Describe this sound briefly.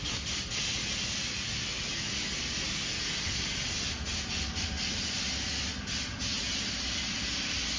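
Tyre-shop machinery running with a steady hum.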